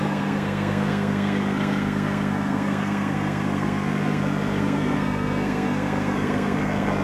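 Steady low electric hum of an aquarium filter pump, with a faint even hiss over it.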